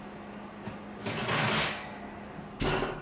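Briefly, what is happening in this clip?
Kitchen drawer handling.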